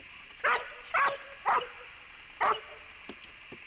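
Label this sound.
dog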